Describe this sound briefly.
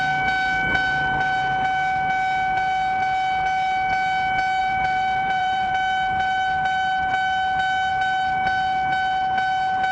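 Railway level-crossing warning alarm sounding.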